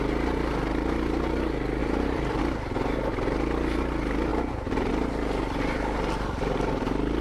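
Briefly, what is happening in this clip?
Dual-sport motorcycle engine pulling under load up a steep, loose rocky climb, with stones knocking and crunching under the tyres.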